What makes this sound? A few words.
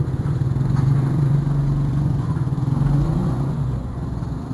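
vehicle engine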